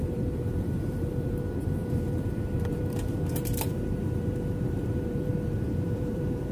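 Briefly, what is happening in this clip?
Steady cabin noise inside an Airbus A320-200 airliner on approach: a low rumble of engines and airflow with a constant hum.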